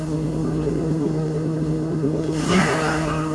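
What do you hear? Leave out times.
A steady low electrical hum.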